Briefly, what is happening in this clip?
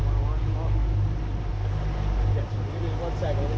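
Twin outboard motors running steadily with the boat under way, a constant low drone with a steady higher hum, over the rush of water and wind.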